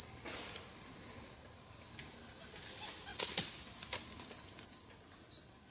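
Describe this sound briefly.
Forest insects droning steadily on one high pitch.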